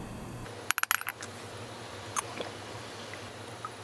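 Light clinks of a small ceramic dish and a metal spoon being set down on the counter: a quick cluster of clinks about a second in, then a single clink a little later.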